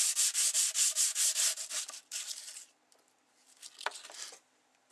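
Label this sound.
sanding block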